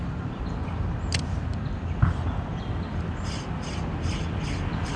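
Steady low rumble with a sharp click and a knock early on, then an even swishing about three times a second from about halfway: a Shimano Vanford 1000 spinning reel being cranked to retrieve a softlure.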